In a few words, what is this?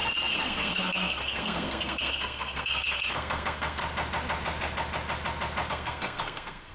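car engine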